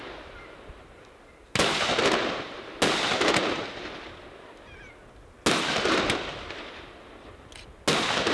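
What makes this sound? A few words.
fireworks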